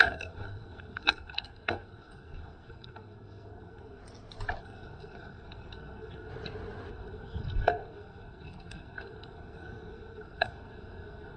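Bicycle riding over a rough path: a low steady rumble with scattered clicks and knocks, the loudest about half a second in and again about seven and a half seconds in.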